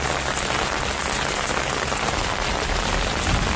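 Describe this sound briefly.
Steady rain falling, a dense patter of many fine drops.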